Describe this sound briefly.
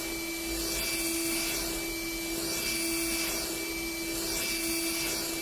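NC-UV0406 flatbed UV printer running a print pass.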